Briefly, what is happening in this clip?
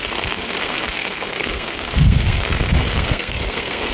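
Steady rain falling as an even hiss, with irregular low thumps scattered through it, clustered here and there.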